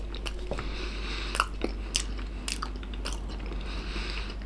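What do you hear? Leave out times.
Close-up mouth sounds of a toothless man biting into and gumming a microwaved bread pocket filled with minced meat and barley: repeated wet clicks and smacks, with a few louder spells of chewing.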